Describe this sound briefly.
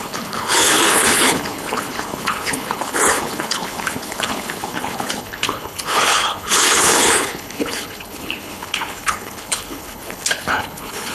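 Eating hot, sauce-soaked hot pot meat with chopsticks.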